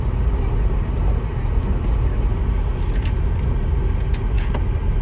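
Car driving on a gravel road, heard from inside the cabin: a steady low rumble of tyres and engine, with a few sharp ticks scattered through it.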